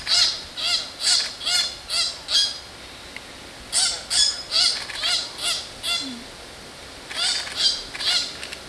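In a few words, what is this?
animal calls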